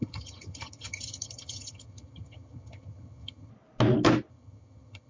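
Light clicking and rustling of trading cards being handled, then a cardboard box of cards knocked down on a tabletop twice in quick succession about three and a half seconds in, the loudest sounds.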